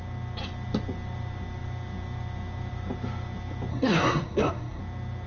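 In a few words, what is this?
cough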